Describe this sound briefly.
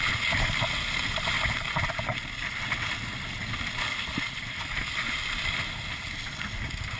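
Skis sliding and scraping over packed snow during a downhill run, with wind rushing over the camera's microphone in uneven swells.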